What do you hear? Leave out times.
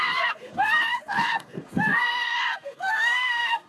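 A person screaming over and over in a high-pitched voice.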